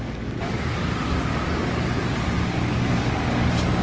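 A motor vehicle engine running close by over street traffic noise: a steady low rumble that grows a little louder in the second half, with a short high tick near the end.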